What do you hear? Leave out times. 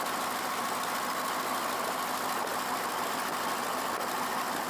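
PT-13 Stearman's nine-cylinder Lycoming R-680 radial engine and propeller running steadily at low power, with a few faint clicks.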